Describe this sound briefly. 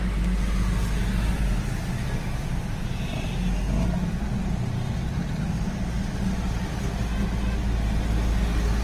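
Mahindra Scorpio N's 2.2-litre diesel engine running steadily at low revs, heard from inside the cabin as a low drone with road noise.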